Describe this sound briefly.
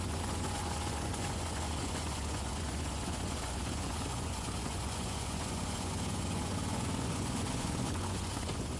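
Motorcycle engine running steadily while riding at road speed, with a constant low hum under heavy wind rush on the microphone.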